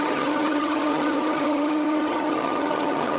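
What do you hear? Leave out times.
Leitner six-seat detachable gondola's station machinery running: a loud steady hum with a strong drone and several higher whining tones.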